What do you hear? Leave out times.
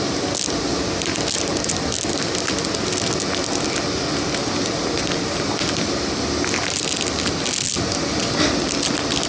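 A galah mouthing and tugging at a string of prayer beads: faint, irregular clicks of beads and beak against each other, with soft rustling.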